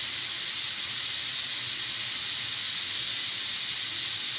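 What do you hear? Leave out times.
Stovetop pressure cooker's steam valve venting, a steady high-pitched hissing whistle of escaping steam that holds unbroken: the cooker is up to pressure and releasing steam through the valve.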